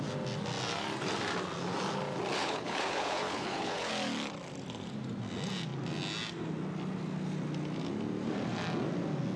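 Motorcycle engine revving, its pitch rising and falling repeatedly, then running more steadily as the bike rides off.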